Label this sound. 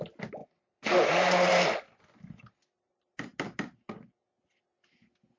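stick blender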